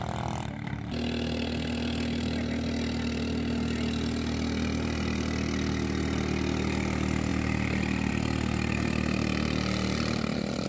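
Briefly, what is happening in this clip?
Klotok drag-race boat engines running hard, a loud, continuous engine note.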